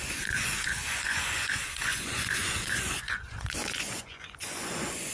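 Aerosol spray can of Rust-Oleum 2X gloss black paint spraying with a steady hiss, which stops a little after three seconds in and then comes in short spurts with brief breaks. A faint regular ticking, a little over two a second, runs under the hiss.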